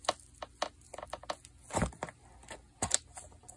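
Awl being pushed through a paper template into a journal's stiff spine, which is layered with a glued doily: quiet scattered clicks and scratches of the point, with several sharper pops as it breaks through.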